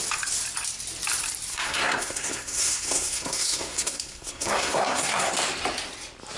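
A Merle corner band clamp's long band and metal corner jaws rattling and clinking as the coiled band is shaken out and laid over a frame: a run of irregular jangling clatters, loudest about four and a half seconds in.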